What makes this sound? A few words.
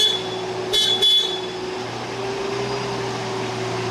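forklift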